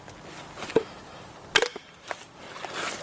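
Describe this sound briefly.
Hatchet chopping into a log.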